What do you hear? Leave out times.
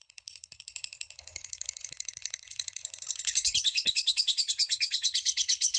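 Blue lovebird singing its ngekek.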